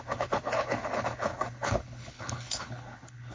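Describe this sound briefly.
Cardboard shipping box being handled: scattered rustling and scraping with several sharp knocks, over a steady low hum.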